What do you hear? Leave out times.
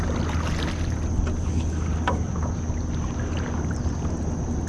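Stand-up paddleboard paddle working calm river water: the blade dipping and pulling with scattered small drips and splashes, over a steady low rumble.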